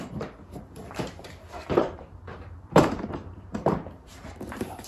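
DeWalt TSTAK hard plastic toolboxes being set down and stacked onto the TSTAK trolley, making a series of thunks and knocks, the loudest about three seconds in.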